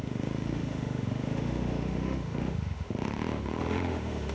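ATV engine running and revving as the four-wheeler drives through a shallow creek. A louder spell of engine and water splashing comes about three seconds in.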